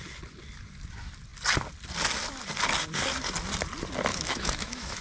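Dry leaf litter rustling and crackling as it is disturbed, in irregular bursts starting about one and a half seconds in.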